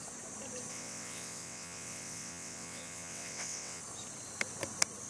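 Steady high-pitched insect chorus, with a few sharp clicks near the end.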